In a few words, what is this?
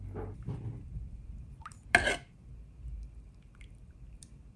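ladle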